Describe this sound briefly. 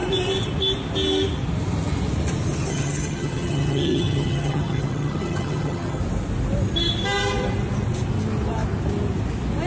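Steady rumble of road traffic on a busy city street.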